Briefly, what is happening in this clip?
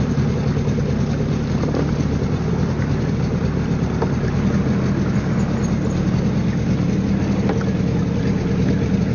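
Small outboard motor on a river boat running steadily.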